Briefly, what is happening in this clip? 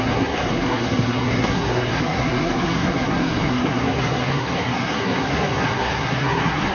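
Wagons of a container freight train rolling past on the rails, a steady loud run of wheel and rail noise.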